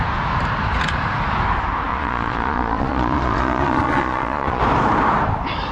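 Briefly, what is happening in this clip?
A road vehicle passing close by.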